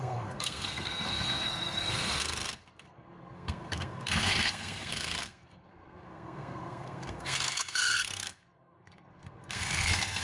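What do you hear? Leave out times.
Electric impact wrench set to low torque running the case bolts into the halves of a Subaru 2.5L SOHC engine block in four short bursts, the first and longest with a faint steady whine.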